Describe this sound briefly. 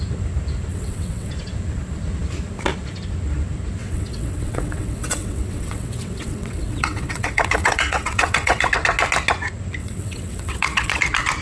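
Metal spoon mixing raw chicken pieces on a ceramic plate.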